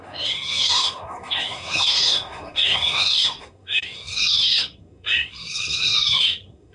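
Cat meowing repeatedly, about seven drawn-out meows roughly one a second, each rising then falling in pitch, getting louder after the first few.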